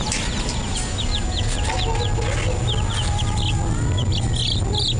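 A crowd of baby chicks peeping: many short, high calls from about a second in, coming thicker and louder near the end, over a steady low hum.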